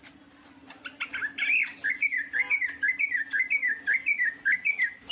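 Greater green leafbird (cucak ijo) singing: a fast run of repeated rising-and-falling whistled notes, about two a second, mixed with sharp high chips, climbing to higher notes near the end.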